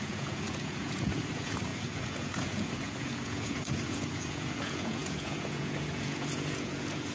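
Handling of a sword in a leather scabbard: a few sharp clicks, the two loudest about two and a half and four seconds in, over a steady low background hum.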